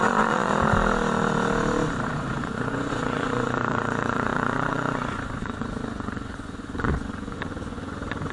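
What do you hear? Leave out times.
Quad bike (ATV) engine revving up and down under throttle, its pitch rising and falling again and again.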